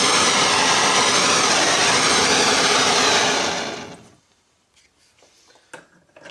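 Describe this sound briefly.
Gas blowtorch flame burning with a loud, steady hiss while heating a phosphor bronze boiler water-gauge fitting for silver soldering.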